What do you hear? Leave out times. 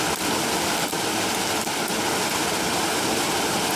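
Spillway outflow: water pouring steadily from a culvert pipe into a pool, a constant rushing.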